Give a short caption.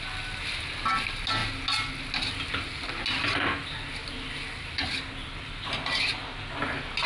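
Metal spatula scraping and clinking against a wok as oyster mushrooms and egg are stir-fried, over a steady sizzle from the hot pan.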